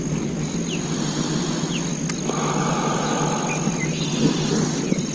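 Outdoor pond-side summer ambience: a steady high-pitched insect drone, with a few short bird chirps and a low rumbling noise underneath.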